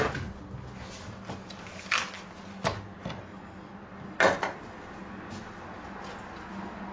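Things being handled on a wooden cutting board: a sheet of paper towel laid down, a vacuum-sealed steak pack moved onto it and a torch lighter set down. There are four short knocks and rustles, the loudest about four and a half seconds in.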